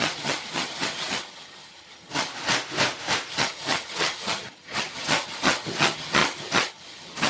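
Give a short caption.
Bath broom (venik) strokes in a steam room.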